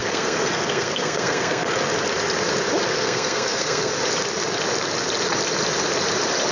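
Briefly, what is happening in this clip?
Food frying in hot oil in a pan on a portable gas stove.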